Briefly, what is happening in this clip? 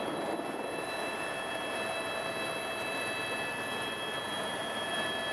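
Tour helicopter heard from inside the cabin during lift-off and climb-out: a steady rushing noise with several constant high whines from the turbine and gearbox.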